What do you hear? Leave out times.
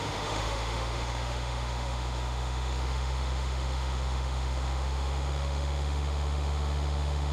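Piper Cub's engine and propeller running at low power, heard close up beside the cowling.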